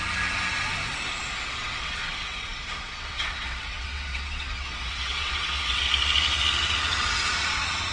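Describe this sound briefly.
Heavy trucks driving past on a busy highway.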